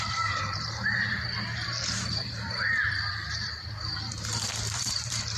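Evening outdoor ambience: a few short bird calls, one about a second in and a clearer one about two and a half seconds in, over a steady, high, pulsing insect chirring and a low steady hum, with a few small clicks.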